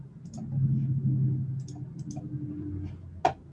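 Several short, sharp clicks, the loudest one shortly before the end, over a low steady hum that fades out about two and a half seconds in.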